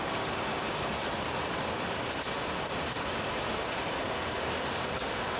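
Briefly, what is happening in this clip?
Steady rain hiss with scattered close drops ticking.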